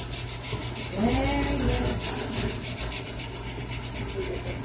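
Coloured pencil scratching on a colouring-book page in quick, repeated back-and-forth strokes. A brief hum-like voice sound rises and falls about a second in.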